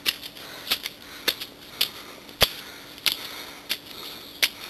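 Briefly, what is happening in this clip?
Footsteps climbing stone steps.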